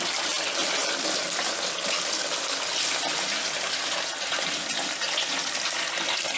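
Water pouring steadily into a large metal pot of soaked lentils, wheat and chicken: the water being added to the haleem.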